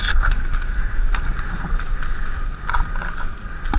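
Several single sharp pops of paintball markers firing, spaced about a second apart, over steady rustling noise.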